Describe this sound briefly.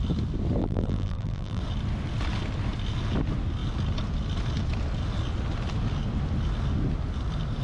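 Wind buffeting the microphone of a GoPro mounted low on a moving bicycle, a loud, steady low rumble, mixed with the tyres rolling on wet asphalt.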